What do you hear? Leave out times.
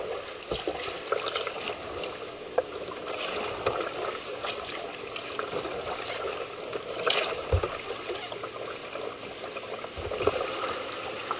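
Canoe paddling on calm river water: the paddle dipping and splashing, with dripping and irregular small clicks and a few sharper knocks.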